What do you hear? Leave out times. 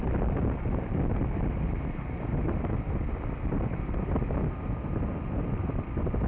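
Motorcycle on the move: wind rushing over the microphone with the engine running underneath.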